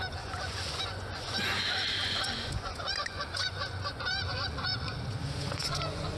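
Geese honking, a series of short calls, over a steady low rumble.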